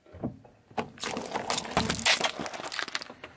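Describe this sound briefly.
A car tyre rolling over and crushing objects on asphalt.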